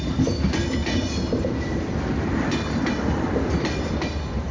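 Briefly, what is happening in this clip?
Broad-gauge passenger coaches rolling past close on a curve.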